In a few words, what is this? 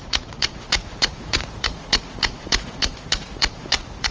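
flint and steel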